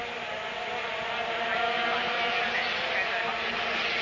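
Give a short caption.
A pack of 125cc single-cylinder two-stroke Grand Prix racing motorcycles (Honda RS125 and Yamaha TZ125) running at high revs.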